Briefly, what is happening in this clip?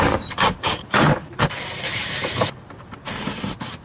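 Hand ratchet with a 7mm socket clicking in short bursts as it backs out bolts, with scattered clinks and rattles of the tool and loosened bolts. A faint steady low hum sits underneath.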